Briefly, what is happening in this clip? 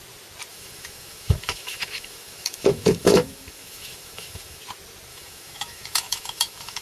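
Metal hand tools clinking and clanking against a motorcycle brake caliper and a home-made bolt puller while pulling a caliper piston.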